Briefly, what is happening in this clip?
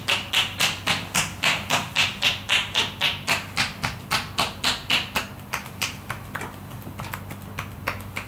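Massage percussion: a therapist's hands striking bare shoulders and back with crisp slapping claps.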